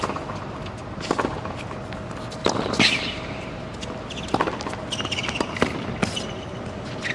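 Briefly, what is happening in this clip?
Tennis ball being struck by rackets and bouncing on a hard court during rallies, a steady run of sharp knocks.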